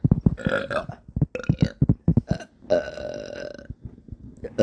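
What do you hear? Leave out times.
A young woman belching over and over, dozens of loud burps one after another, some short and some drawn out.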